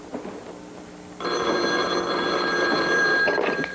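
A desk telephone's bell rings once, a single ring of about two seconds starting over a second in. It ends with the clatter of the handset being lifted off its cradle to answer after that one ring.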